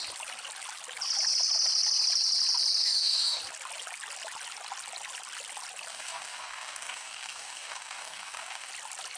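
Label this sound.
crested jay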